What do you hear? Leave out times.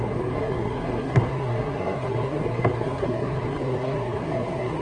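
Thick chili of beans, tomatoes and ground turkey being stirred in a crock pot with a spoon, with a few sharp clicks as the spoon knocks against the pot. A steady hum runs underneath.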